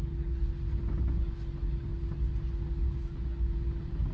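Cabin noise inside an Airbus A320-232 taxiing: a steady low rumble from its IAE V2500 engines and the rolling airframe, with a constant even hum over it.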